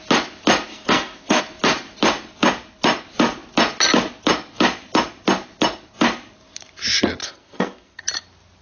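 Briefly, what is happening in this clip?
Two long, steady hisses.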